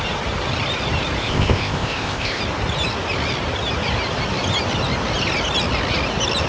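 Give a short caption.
A mixed flock of terns and gulls calling continually, many short high calls overlapping, over the steady low rumble of surf breaking on the beach.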